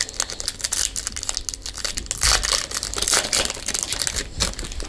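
Foil trading-card pack being torn open and crinkled by hand: a string of faint crackles, louder for a moment about two and a half seconds in.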